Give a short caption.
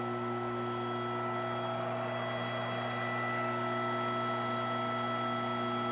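Single-phase electric grinder motor, not yet fitted with pulleys, running unloaded with a steady hum and whine.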